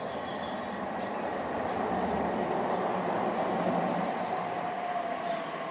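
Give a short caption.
Southeastern Class 375 Electrostar electric multiple unit running in towards the station platform.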